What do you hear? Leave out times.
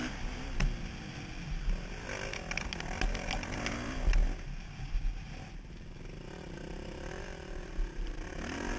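Onboard sound of a motocross bike's engine revving up and falling back as it is ridden over a dirt track, with rough wind and chassis clatter on the camera mount.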